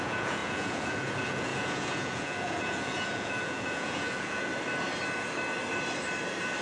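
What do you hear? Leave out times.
Double-stack intermodal freight cars rolling past at speed: a steady rumble of steel wheels on rail.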